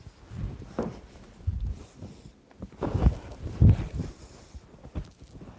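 Two aikido practitioners kneeling on a mat, with a few dull thumps and cloth rustles as one is taken down and pinned face-down in a nikyo hold.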